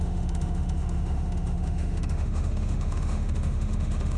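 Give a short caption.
A 35 Hz test tone played loud through a car audio system's subwoofers at about 2,500 watts: a steady deep bass drone. A loose 6x9 speaker rattles along with it.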